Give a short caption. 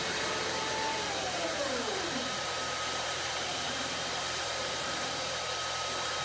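Gantry motors of a CNC laser cutting table whining as the head travels, each move a pitch that rises, holds and falls. The first moves are long.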